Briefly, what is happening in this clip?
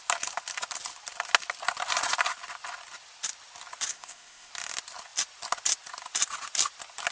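Plastic Lego bricks clicking, snapping together and clattering as they are handled and pressed onto each other, sped up to triple speed into a rapid, irregular patter of small sharp clicks.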